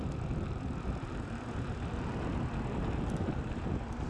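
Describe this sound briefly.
Heavy wind rumble on the microphone of a bike-mounted camera while riding, a steady deep noise throughout.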